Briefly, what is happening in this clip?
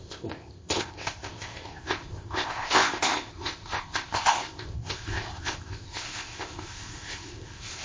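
Close-miked eating sounds: chewing a mouthful of baked pasta, with a metal fork scraping and clicking against a crinkly aluminium foil tray, in irregular bursts.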